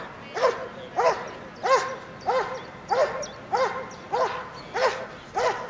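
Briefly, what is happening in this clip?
A police working dog barking.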